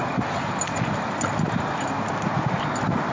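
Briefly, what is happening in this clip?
Footsteps on a concrete sidewalk with scattered light clicks from a puppy's leash and harness, over a steady outdoor background noise.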